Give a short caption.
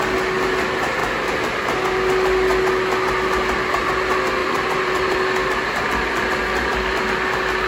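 O gauge model trains running on a layout: a model Class 58 diesel hauling a rake of coal hoppers, giving a steady engine-like running sound with a humming tone that comes and goes.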